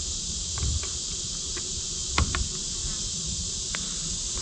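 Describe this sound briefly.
Steady, high-pitched chorus of insects such as crickets, with a few light clicks and taps.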